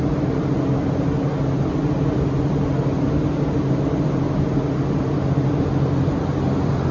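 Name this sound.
hydraulic pump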